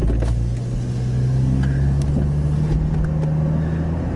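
Car engine and road noise heard from inside the cabin as the car pulls away from a stop and accelerates, a loud low hum that edges slightly higher in pitch.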